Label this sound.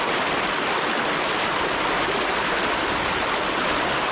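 river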